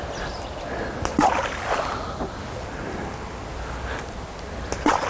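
Two balls of fishing groundbait plopping into the canal water, the first about a second in and a sharper one near the end, as the swim is baited beside the reeds.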